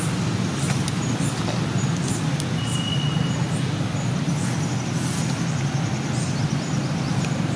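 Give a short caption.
Steady outdoor background rumble.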